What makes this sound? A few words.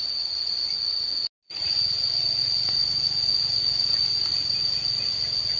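insects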